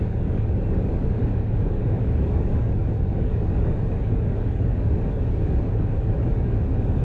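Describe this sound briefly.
Steady low road rumble of a car cruising at highway speed, heard from inside the cabin.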